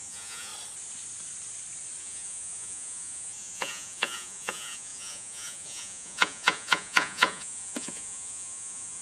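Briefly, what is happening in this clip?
A steady, high-pitched chorus of insects runs underneath. Over it come intermittent handling noises from food preparation.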